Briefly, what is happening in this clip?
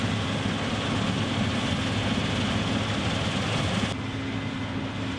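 Case IH 8120 Axial-Flow combine harvester running steadily while cutting rye: a steady diesel engine drone under the hum of the threshing machinery.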